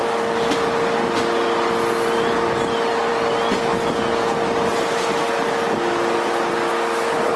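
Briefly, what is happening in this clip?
Fire apparatus diesel engines running steadily, a continuous drone with several held tones.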